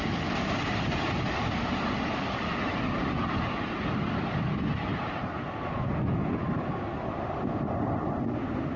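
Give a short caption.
Twin-engine jet airliner passing low on landing approach.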